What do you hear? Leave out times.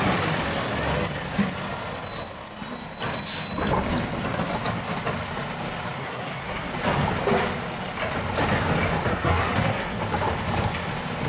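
A Peterbilt 320 garbage truck with a Dadee Scorpion automated side-loader working curbside carts. Its diesel engine runs throughout, revving up and down as the hydraulic arm lifts and dumps the carts. Air-brake hisses and knocks come through, along with two spells of high squealing.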